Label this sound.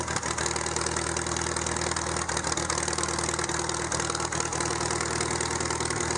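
tractor engine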